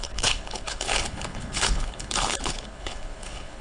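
A trading card pack's wrapper being torn open and crinkled by hand, in four or five short crackly bursts over the first few seconds.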